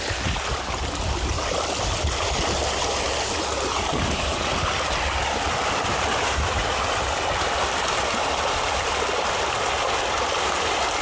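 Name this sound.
fish splashing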